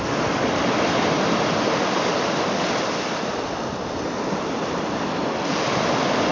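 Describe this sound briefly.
Lake waves breaking and washing up a sandy shore.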